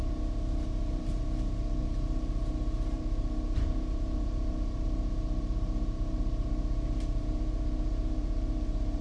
Train Waiting to leave Katowice Poland
21 February 2009, ~21:00